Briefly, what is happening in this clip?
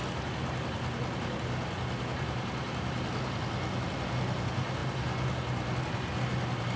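Ford 9000 pulling tractor's turbocharged diesel engine idling with a steady low drone.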